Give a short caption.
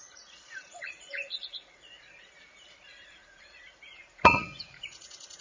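Birds chirping.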